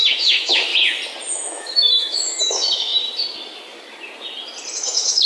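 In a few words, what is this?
pencil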